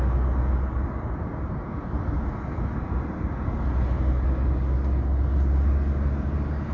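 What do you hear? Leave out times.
Car engine and tyre road noise heard from inside the cabin while driving on a highway: a steady low rumble.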